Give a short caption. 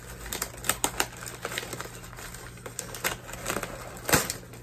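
Paper packing and a cardboard shipping box rustling and crinkling as hands dig through the box and lift out its contents, with sharp crackles here and there.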